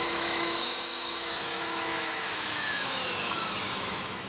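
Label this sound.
RC helicopter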